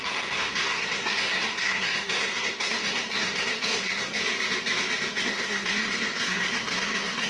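Darjeeling Himalayan Railway B Class 0-4-0 saddle tank steam locomotive working up the line, its exhaust chuffing at about four beats a second over a steady hiss of steam.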